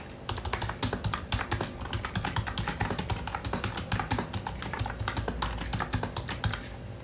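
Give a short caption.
Typing on a keyboard with round, typewriter-style keycaps.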